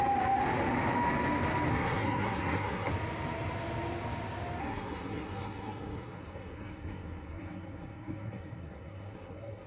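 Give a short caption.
Electric locomotive-hauled regional passenger train running past and pulling away.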